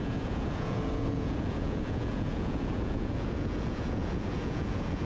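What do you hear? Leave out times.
2024 Honda CB750 Hornet's parallel-twin engine running at road speed, picking up in pitch a few times as the throttle is opened, over steady wind and road noise on the helmet microphone.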